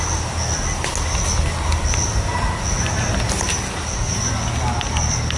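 Insects chirring steadily in a high-pitched trill that swells and dips about every half second, with a few scattered sharp clicks.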